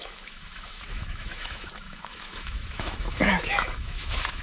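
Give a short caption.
Footsteps and rustling through long moorland grass.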